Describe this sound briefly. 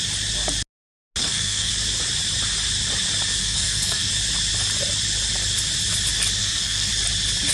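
A steady outdoor insect chorus: a continuous high drone over a low background rumble, with a few faint short chirps.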